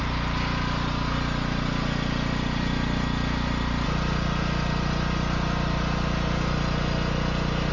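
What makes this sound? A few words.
generator engine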